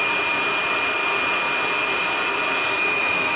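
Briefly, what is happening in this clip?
Electric heat gun (DeWalt) blowing steadily, with a thin high whine over its fan noise, while heating paint off a wooden hull's frames.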